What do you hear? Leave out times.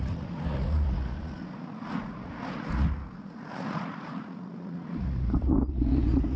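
Cars passing close by one after another, each swelling and fading, while the bicycle stands at the intersection.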